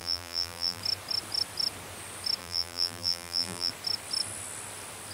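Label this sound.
insect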